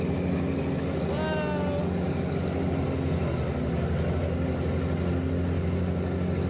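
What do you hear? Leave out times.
John Deere riding lawn tractor's engine running steadily as it drives over rough grass.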